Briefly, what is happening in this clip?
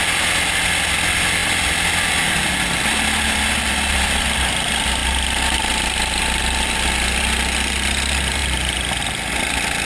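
Racing kart's engine running under way, heard from the driver's seat, its pitch drifting slowly up and down as the kart speeds up and slows through the corners, over a steady rush of noise.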